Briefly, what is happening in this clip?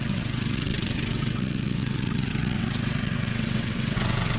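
Billy Goat Outback walk-behind brush cutter's gasoline engine running steadily under load as it mows through brush and leaf litter.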